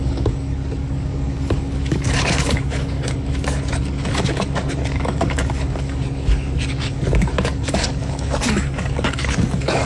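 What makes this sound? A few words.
kitten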